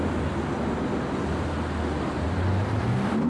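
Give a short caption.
Several cars' engines passing one after another through city traffic, each a steady drone over road noise.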